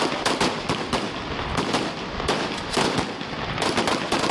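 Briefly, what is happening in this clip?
Rapid rifle gunfire, shot after shot in quick bursts with brief pauses between them.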